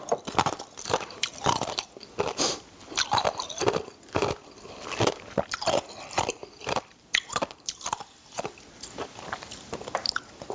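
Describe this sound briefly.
Close-miked eating and drinking sounds: irregular chewing, smacking and swallowing, with sips from a glass of cola.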